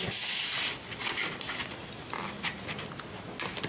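A sheet of paper rustling and being creased by hand as the tail flaps of a paper glider are folded. The rustle is loudest in the first second, then only faint scattered rustles follow.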